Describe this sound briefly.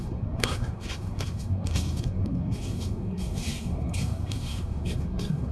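Dry garden mulch and soil rustling and crackling as they are pushed by hand over freshly set seedlings, in irregular crisp bursts with a few sharper clicks.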